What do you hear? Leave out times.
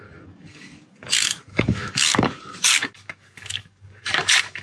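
Hand tools and metal parts clicking and clattering in irregular bursts as bolts and parts are worked loose in a car's engine bay.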